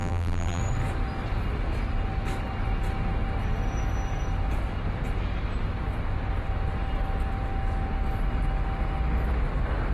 Noon time, in the Street, Walking through a variety of shops, Construction Sound, Traffic Sound, Binaural recording, Zoom H6+ Soundman OKM II